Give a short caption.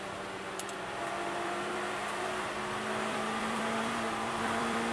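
Suzuki Swift Sport's four-cylinder engine pulling hard, heard from inside the cabin over tyre and wind noise. Its pitch rises slowly.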